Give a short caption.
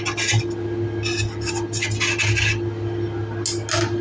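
Knife blade scraping around the inside edge of a metal cake tin, loosening the baked cake from the mould. The scraping comes in three spells of rasping strokes, the last one short.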